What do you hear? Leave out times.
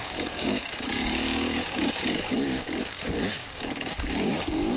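Enduro motorcycle engine heard from on board, revving up and down again and again as the throttle is opened and shut through a tight, rough dirt track.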